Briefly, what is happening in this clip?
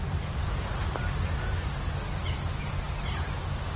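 Low wind rumble on the microphone.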